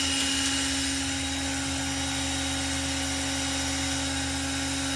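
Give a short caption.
Bed-mounted Vanair air compressor, driven by the truck's PTO, running with a steady drone together with the 6.4 Power Stroke diesel, building air pressure.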